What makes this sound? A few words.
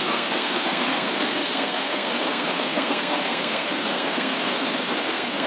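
waterfall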